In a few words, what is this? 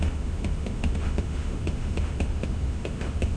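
stylus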